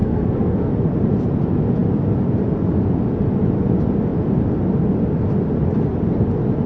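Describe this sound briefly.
Airliner cabin noise at cruise: an even, low roar of the jet engines and rushing air, with a faint steady hum running through it.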